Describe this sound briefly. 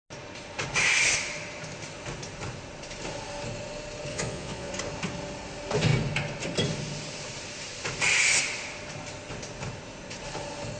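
Automatic multi-station hydraulic deep-drawing presses for pots and pans running: a loud, steady machine hum with frequent short hisses of air and clanks.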